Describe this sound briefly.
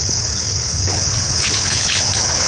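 Steady high-pitched insect chirring, under a low rumble.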